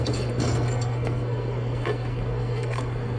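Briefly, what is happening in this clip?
Steel sockets clinking as a hand picks through a socket rail and a tool chest drawer.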